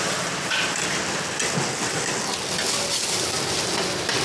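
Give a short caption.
Noodles frying on a flat steel griddle with a steady sizzle, while a metal spatula scrapes and clacks against the griddle at irregular moments.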